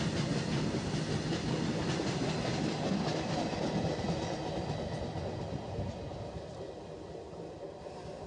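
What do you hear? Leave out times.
Loaded BOXN open freight wagons rolling past, the steady noise of steel wheels running on the rails.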